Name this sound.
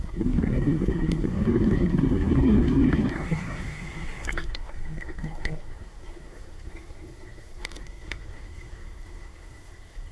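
scuba bubbles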